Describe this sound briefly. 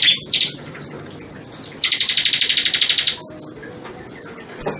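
Ciblek gunung, a prinia, singing.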